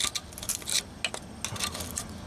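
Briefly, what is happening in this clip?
Irregular small clicks, taps and light scrapes of a flathead screwdriver tip prying at the plastic retainer on a rusted transmission cooler line fitting.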